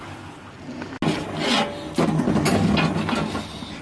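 Kitchen knife cutting through a raw whole chicken in a metal basin: a series of rough sawing and scraping strokes that start about a second in.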